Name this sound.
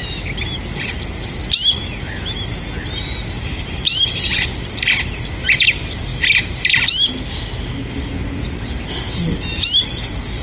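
bird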